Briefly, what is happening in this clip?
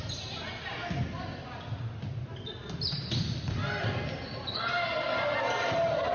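Indoor volleyball rally in a gymnasium: sharp smacks of the ball being hit.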